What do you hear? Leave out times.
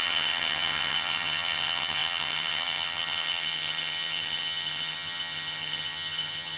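OO gauge model train, a class 66 diesel model hauling autoballaster hopper wagons, running on outdoor track: wheels rattling over the rails with a steady high whine, slowly fading as the train moves away.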